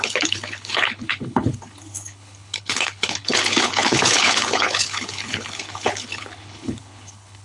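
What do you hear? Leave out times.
Blocks of fresh and reformed gym chalk crunching and crumbling as hands squeeze them into powder.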